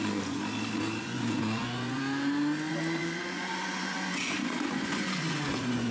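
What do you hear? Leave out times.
Electric juicer motor running as carrot pieces are pushed down its feed tube and ground to pulp, its pitch sagging under the load and rising again several times. A few sharp knocks cut through it.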